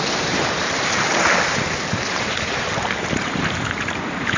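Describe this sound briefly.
Small waves washing onto a sandy beach.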